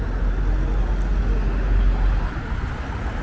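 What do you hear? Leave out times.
City street traffic.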